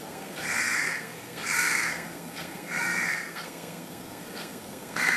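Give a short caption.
A crow cawing faintly.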